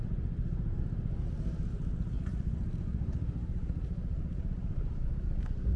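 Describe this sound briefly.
Steady low rumble of outdoor ambience.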